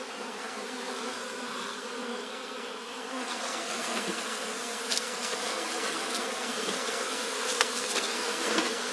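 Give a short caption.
Honey bees buzzing at a hive entrance.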